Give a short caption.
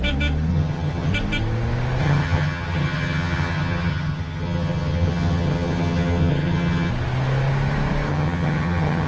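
Daihatsu Feroza's four-cylinder engine heard from inside the cabin while driving.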